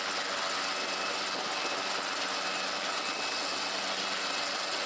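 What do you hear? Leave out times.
Brantly B-2B helicopter's Lycoming piston engine running steadily on the ground at low power with the rotors turning, during a slow start-up before lift-off.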